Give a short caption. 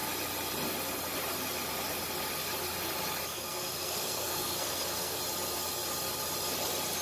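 CNC router running: a steady machine hum with several steady tones, and a few short gliding tones over it.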